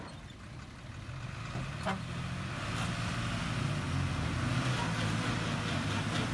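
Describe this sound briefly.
Diesel dump truck engines running hard under heavy load while a truck stuck in mud is pulled free.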